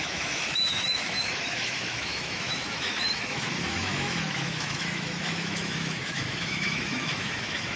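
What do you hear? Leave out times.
Motorcycles and other traffic driving along a flooded street, a steady wash of engine and road noise.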